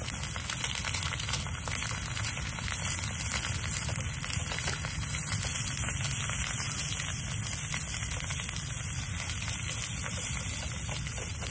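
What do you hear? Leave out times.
Steady rain falling, with many individual drops ticking throughout.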